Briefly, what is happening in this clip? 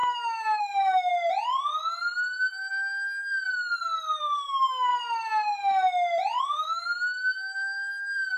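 Emergency siren wailing: each cycle sweeps quickly up in pitch.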